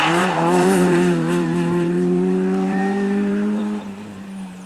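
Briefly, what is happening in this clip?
Rally car engine at high revs, with tyre squeal and a loud rush of noise mid-way as it brakes for a bend. The engine note drops.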